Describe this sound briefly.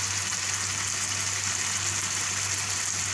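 Tomato and onion pasta sauce sizzling and bubbling steadily in a frying pan on a gas burner, with a low steady hum underneath.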